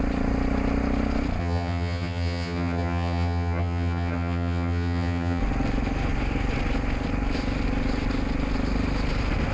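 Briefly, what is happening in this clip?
Yamaha XT660X's single-cylinder four-stroke engine and exhaust running under way at a steady cruise.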